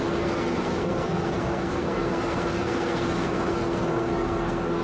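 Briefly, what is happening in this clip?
Motor yacht's diesel engine running at low speed while manoeuvring, a steady drone with several constant tones over a low rumble.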